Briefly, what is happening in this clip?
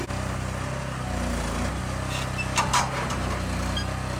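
An engine runs steadily, driving the hydraulics of a trailer-mounted log loader, its note shifting slightly as the grapple works.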